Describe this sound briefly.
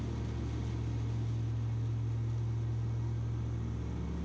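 Kubota B2601 compact tractor's three-cylinder diesel running steadily under load, driving a Land Pride FDR1660 finish mower through tall, dense grass.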